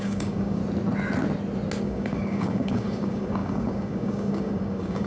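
Cardboard smartphone box being handled and opened by hand: faint scattered taps and light scrapes.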